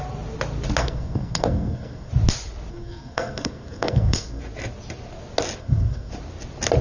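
Sharp snapping cracks, about a dozen at irregular intervals, as a screwdriver tip touches the electrified wire mesh of a mosquito racket and sparks across it. The loudest and heaviest crack comes just before two and a half seconds in. The sparks show the racket's high-voltage circuit is working again after the repair.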